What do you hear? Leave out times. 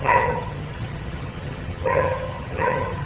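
A dog barking repeatedly, about five short barks at uneven intervals.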